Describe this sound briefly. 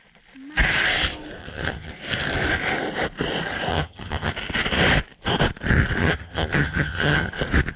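Snow crunching and scraping right against the camera's microphone in dense, irregular bursts.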